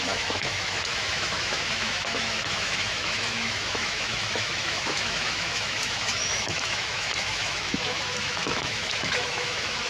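Steady rain falling, with louder single drops ticking at irregular moments.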